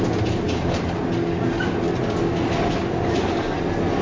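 Historic series 2800 tram running along street track, heard from inside the driver's cab: a steady hum with a few clicks and knocks from the wheels on the rails.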